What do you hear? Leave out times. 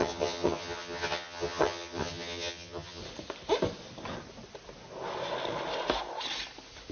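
Plastic shrink wrap on a cardboard trading card box being slit with a knife and pulled off, a run of small crackles and ticks.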